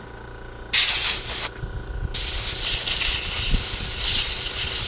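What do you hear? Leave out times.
Hissing blasts from a spray nozzle held against a small carburetor part to clean it out.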